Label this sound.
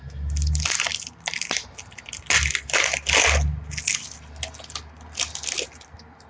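card pack wrapper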